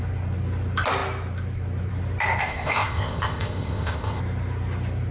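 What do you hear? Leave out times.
A metal scoop clinking and scraping in a heavy enamelled pot while ladling thick apple pie filling into a glass canning jar.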